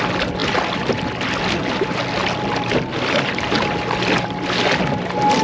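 Small dinghy under way on a Temo electric outboard at full power: water rushing and splashing along the hull in irregular surges, over a faint steady motor hum.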